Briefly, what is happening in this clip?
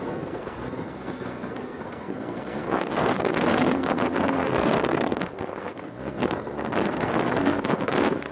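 BMW R 1200 GS Adventure's boxer twin engine revving up and down under throttle at speed, heard through heavy wind noise on the microphone.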